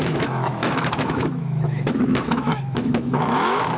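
Dodge Challenger's exhaust blaring at raised revs, with a run of sharp pops and crackles over the engine note, thickest a couple of seconds in.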